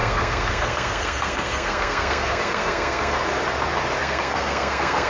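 Gas torch flames running steadily under an electric car's battery pack, with continuous crackling and a low rumble; the torch is heating the pack to drive it into thermal runaway.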